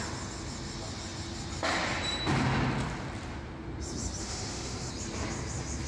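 A single loud thud about two and a half seconds in, dying away over most of a second, over a steady low background rumble.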